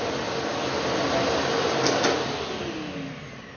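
Philips PowerCyclone 4 XB2140 bagless canister vacuum cleaner with an 850 W motor, running at its high suction setting. About two seconds in there is a click, and the motor winds down with a falling whine as it is switched off.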